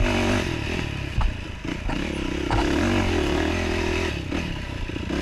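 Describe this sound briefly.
Off-road dirt bike engine running hard under a rider, the revs rising and falling with the throttle, with frequent sharp knocks and rattles from the bike bouncing over a rough trail.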